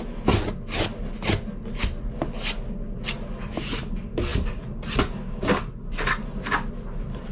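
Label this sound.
scraping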